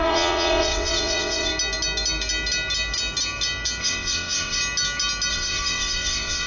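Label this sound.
crossing bell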